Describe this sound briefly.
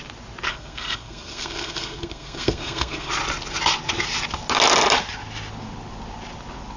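Card lining being pried and peeled by gloved hands out of an Omega watch box, where it is stuck down with adhesive: irregular scrapes, rustles and small clicks.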